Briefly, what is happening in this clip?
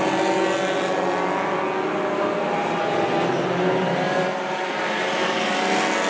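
Several banger racing cars' engines revving hard in a race, their pitches rising and falling as the cars accelerate, lift and pass.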